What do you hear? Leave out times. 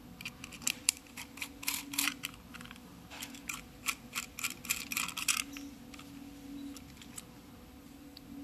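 A small screwdriver working screws in a plastic Yamaha Ténéré 700 fuel cap, with small metal screws clicking against each other, in several spells of rapid light clicks.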